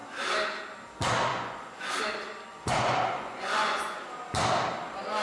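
A barbell loaded with rubber bumper plates hits a rubber gym floor at each deadlift rep: three sharp thuds about 1.7 seconds apart.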